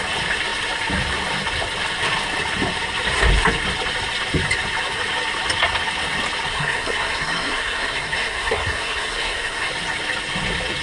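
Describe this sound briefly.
Steady wash of water around a small fishing boat.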